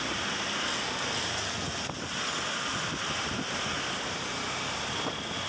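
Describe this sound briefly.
Traffic and road noise heard from a moving vehicle in city traffic, with wind rushing over the microphone: a steady, loud mix of engine, tyre and wind noise.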